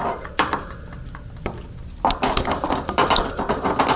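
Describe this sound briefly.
A hamster moving about a plastic-and-wire CritterTrail cage, rattling and clinking the metal wire bars.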